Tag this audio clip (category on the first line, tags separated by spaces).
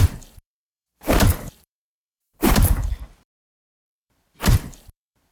Sound effects > Human sounds and actions
bag hand box military fight hit fist punchingball judo melee boxing impact karate duel attack battle body-hit kick train punch agression hands body impacts hits army training punching